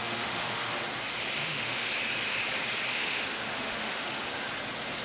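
Steady loud hiss of machine-shop noise, with a faint low hum under it.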